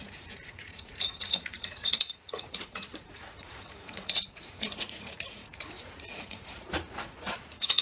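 Irregular light metallic clicks and clinks from handling a galvanized-pipe hone wrapped in sandpaper, as it is pushed into a wooden bearing bore and its end is fitted into a drill chuck. The clicks come more often near the end.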